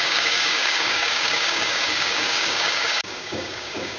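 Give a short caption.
Chicken pieces sizzling loudly as they shallow-fry in hot oil in a pot.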